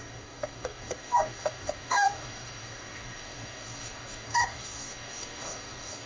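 Miniature dachshund puppy giving a quick string of short, high yips and whimpers, then one more a couple of seconds later.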